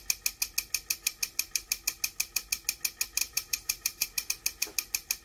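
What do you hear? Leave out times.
Miniature model air compressor running.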